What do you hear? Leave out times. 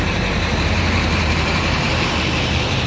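An engine idling steadily: an even, low hum.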